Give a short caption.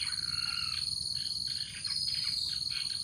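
Outdoor dawn-chorus-like ambience: many birds chirping and calling with short gliding notes, over a steady high-pitched insect drone such as cicadas or crickets.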